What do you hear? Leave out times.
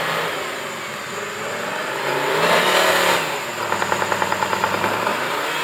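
Off-road 4x4's engine revving up and down as it works through deep mud.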